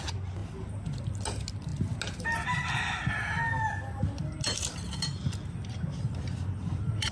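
A rooster crows once, a long call about two and a half seconds in, with a few sharp clinks of spoons on plates scattered around it.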